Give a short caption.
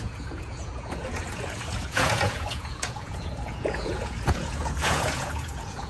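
Wet fishing net being pulled by hand out of the water into a wooden canoe, water trickling and dripping off the mesh, with three louder splashes spread through.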